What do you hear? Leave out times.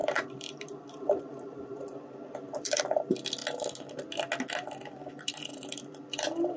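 The plastic case of a Extech DT100M laser distance meter being handled and pressed back together by hand: scattered clicks and snaps.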